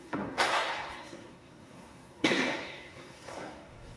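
Two brief handling noises of hands and tools on the front diagonal link of a Porsche 911 (996) suspension, one about half a second in and another about two and a half seconds in, each starting sharply and fading away.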